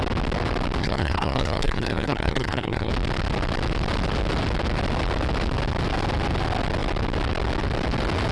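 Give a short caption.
Helicopter rotor and engine noise heard from inside the cabin during flight, loud and steady throughout, with wind buffeting the microphone. It is loud enough to run the recording close to full scale.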